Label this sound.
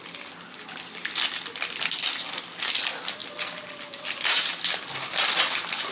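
card wrapper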